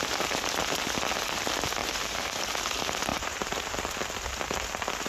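Heavy rain falling steadily in woodland, a continuous hiss of rain with many sharp, separate drop hits close by.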